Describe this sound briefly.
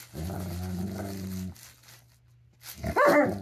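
German Shepherd growling in play while tugging on a plush toy: low rumbling growls.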